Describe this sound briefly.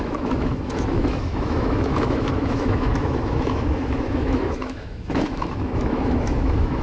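Electric mountain bike riding fast down a dirt trail: knobby tyres rolling and rattling over the ground, with wind rushing over the action camera.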